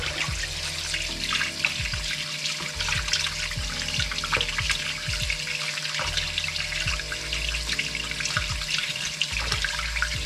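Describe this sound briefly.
Kitchen tap running into a plastic bowl of water in the sink, with the splashing and sloshing of hands rubbing raw turkey hearts and gizzards under the stream.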